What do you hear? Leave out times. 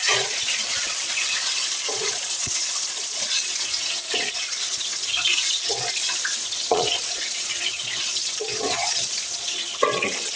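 Boiled hog plums sizzling in hot oil with fried onion and garlic in a nonstick wok, a steady frying hiss.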